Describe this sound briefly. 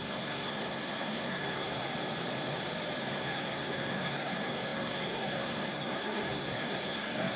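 Mitsubishi F-2 fighter's single F110-GE-129 turbofan running on the ground during an engine run-up: a loud, steady rush with a high whine over it.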